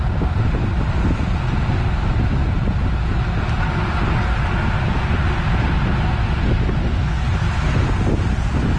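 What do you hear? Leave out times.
Steady wind noise buffeting the microphone of a cyclist's camera while riding, with low road rumble.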